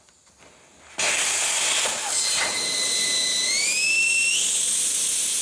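Air rushing out of a sport bike's front tire through its valve as the tire is deflated for a tire change: a loud, steady hiss that starts about a second in, with a thin whistle in it that steps up in pitch partway through.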